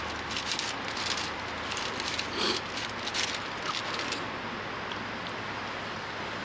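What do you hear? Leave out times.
Someone eating a chicken gyro.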